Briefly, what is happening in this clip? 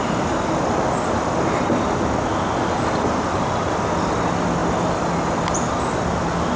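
Steady high-pitched chirring of crickets and other insects, with a few faint short chirps and scattered ticks.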